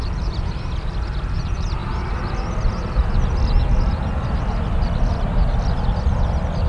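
Boeing 737-800's CFM56 jet engines running near idle as the airliner turns slowly onto the runway before takeoff: a steady low rumble with a faint whine above it.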